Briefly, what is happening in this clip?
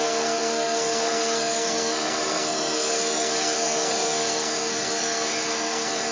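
Pressure washer running steadily, its motor and pump humming under the hiss of the water jet as it rinses foam off a car.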